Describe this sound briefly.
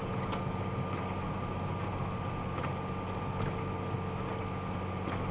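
Box truck's engine and road noise heard steadily inside the cab at highway speed, with a few steady whining tones over the drone.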